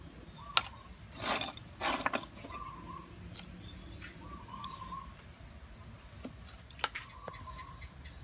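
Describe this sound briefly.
Lumps of charcoal clinking and knocking as they are dropped one by one into a clay charcoal stove, with a few louder clatters. A bird chirps at intervals in the background.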